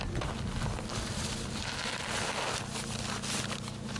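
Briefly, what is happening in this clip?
A large sheet of wet rice paper rustling and crinkling as it is lifted and slid off a straw mat onto gravelly ground, with irregular crunching from the gravel under it. The sound is broken into scattered crackles.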